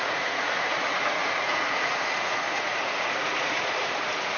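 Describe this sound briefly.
HO-scale model trains running on the layout track: a steady rolling hiss of the wheels on the rails, with a faint electric-motor whine that comes and goes.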